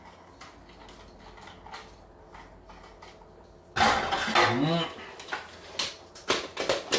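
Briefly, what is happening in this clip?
Hands handling a plastic baseboard-heater thermostat and its wires at a wall electrical box: scattered clicks, rattles and scrapes of plastic and wire.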